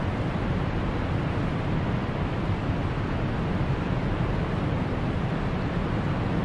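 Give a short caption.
Whitewater rapids rushing loudly and steadily, an even noise of churning river water without a break.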